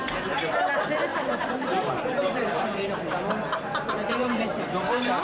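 Several people talking over one another in lively, indistinct conversation, with voices overlapping throughout.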